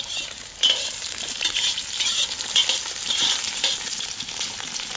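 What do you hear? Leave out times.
Pieces of pork fat frying in a cast-iron kazan.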